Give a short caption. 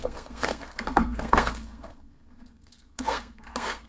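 Foil trading-card pack wrappers being torn open and crinkled by hand, with irregular crackles and rustles.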